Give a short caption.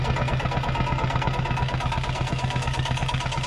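Bukh DV10 single-cylinder marine diesel running at a steady idle with a rapid, even chug, warming up before its oil service.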